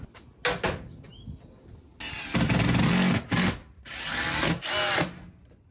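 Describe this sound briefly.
Cordless drill driving screws to fasten an electrical subpanel box to a house wall.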